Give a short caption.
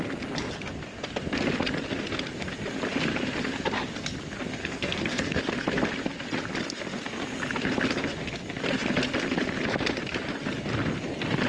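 A 2021 Rocky Mountain Altitude mountain bike riding fast down a dirt trail: steady tyre noise on the dirt, many small knocks and rattles from the bike over bumps, and wind on the microphone, swelling and easing with the terrain.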